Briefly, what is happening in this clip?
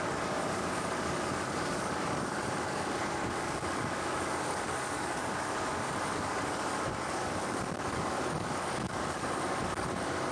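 Longtail boat's inboard engine running steadily under way, a loud continuous drone mixed with the rush of air and water.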